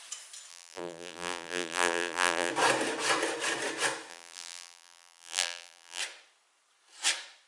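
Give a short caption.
Small hand plane shaving along an oak edge: a long series of short scraping strokes.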